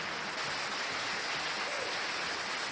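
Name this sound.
applause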